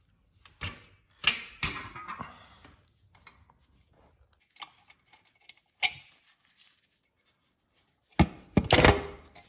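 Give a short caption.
Steel exhaust springs being pulled off a two-stroke dirt bike's exhaust pipe with a hooked spring puller: irregular metallic clicks, clanks and knocks.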